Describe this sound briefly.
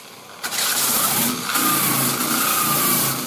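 A few light clicks.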